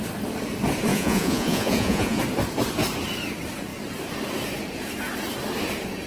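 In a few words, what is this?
freight train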